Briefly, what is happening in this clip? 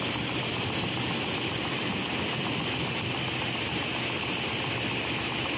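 Hyundai crawler excavator's diesel engine running steadily as the machine digs crushed stone and swings its loaded bucket over a dump truck, with a steady high-pitched hiss over the engine.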